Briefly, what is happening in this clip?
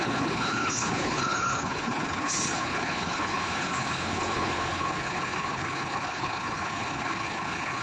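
Compact wheel loader's diesel engine running steadily while it tips its bucket of dirt into a dump truck bed.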